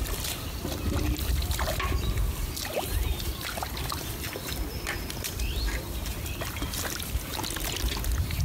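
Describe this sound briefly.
Small splashes, trickles and squelches as hands grope through the shallow muddy water of a rice field drain, in scattered irregular bursts over a faint low rumble.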